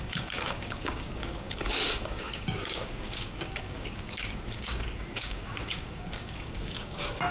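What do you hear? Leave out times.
People eating chicken and rice with their fingers: chewing and biting, with many scattered short clicks and taps against the plates.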